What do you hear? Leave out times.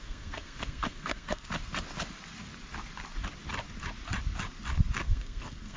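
Mushroom knife scraping and paring dirt off the base of a porcini stem: a run of irregular small clicks and scrapes, with a low rumble rising and falling underneath.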